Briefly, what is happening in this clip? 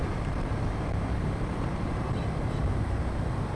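A motorbike riding through city traffic: steady engine and road noise, heavily mixed with wind rushing over the microphone.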